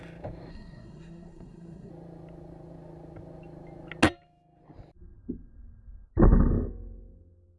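Kral Puncher Breaker .25 air rifle shot at a pigeon: a steady background hum breaks off at a sharp crack about halfway through. A few small knocks follow, then a louder, deep thump that fades away near the end.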